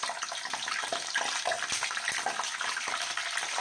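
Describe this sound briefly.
One-day-old chicks deep-frying in hot oil in a pan, a steady sizzle with many small crackles and pops.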